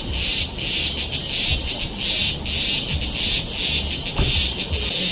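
Cicadas calling in chorus: a loud, high buzz that pulses, swelling and dropping about two to three times a second.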